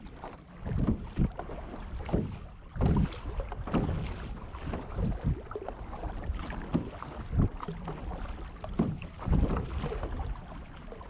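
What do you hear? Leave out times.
Sea kayak being paddled on choppy sea.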